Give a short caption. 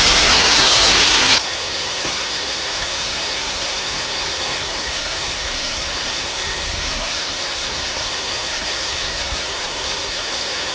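Wind hissing through the forest trees, a steady noise with no distinct call or knock standing out.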